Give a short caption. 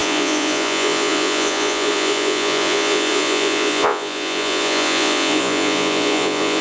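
Electric hand mixer running steadily at speed, its beaters whisking egg whites with sugar into a stiff white foam in a glass bowl.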